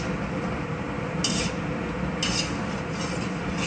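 Golgappa puris deep-frying in a wok of hot oil, with a steady sizzle throughout. A wire-mesh skimmer scrapes and clinks against the metal pan about six times in short scratchy strokes as the puffed puris are turned and scooped out.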